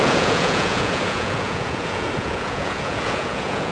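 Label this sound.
wind and waves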